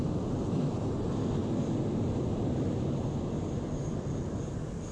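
Wind rumbling on the microphone over surf breaking and washing up the beach, easing slightly near the end.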